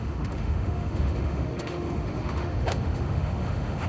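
Steady low rumble of outdoor background noise, with a few faint clicks around the middle.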